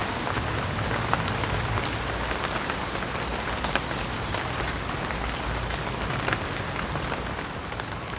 London Borough of Lewisham, Greater London, UK - Ice Cream in the Rain
Ice cream vans seem very hard working in this part of town. Heard while recording foxes and parakeets at Hither Green Cemetery